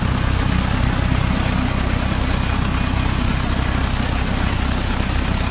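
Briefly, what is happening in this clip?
Tractor engine running steadily under load, mixed with the steady cutting noise of a tractor-mounted hydraulic reciprocating sickle bar trimmer shearing through berry bushes.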